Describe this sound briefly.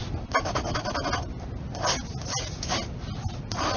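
Pencil scratching and scribbling on paper in quick, irregular strokes, like shading.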